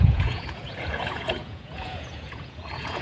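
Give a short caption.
Pond water sloshing and splashing as a person wades chest-deep among water lilies. The sound is uneven.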